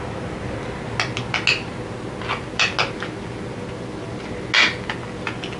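Sharp plastic clicks and snaps, about eight of them and irregular, from 3D-printed support material cracking and popping free of a printed speaker wall plate as it is worked out by hand; the loudest snap comes a little before four and a half seconds in.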